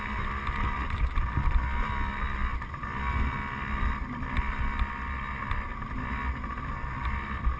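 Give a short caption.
Dirt bike riding over a gravel trail, heard muffled through the camera's housing: a steady engine drone over wind rumble, with knocks from bumps in the track.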